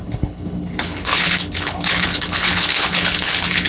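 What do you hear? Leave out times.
Clear plastic hardware bags crinkling as they are handled and rummaged through, in dense crackly bursts.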